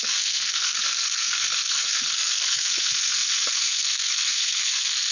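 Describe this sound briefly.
Chicken pieces sizzling in hot oil in a nonstick frying pan: a steady hiss with small scattered crackles.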